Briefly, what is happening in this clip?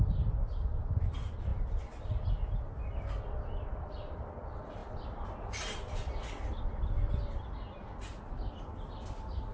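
Small birds chirping in many short calls, over an uneven low rumble of wind on the microphone.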